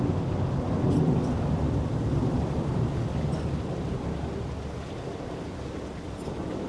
velbert neviges, schloss hardenberg, gänseteich
mittags am gänseteich
soundmap nrw: social ambiences/ listen to the people - in & outdoor nearfield recordings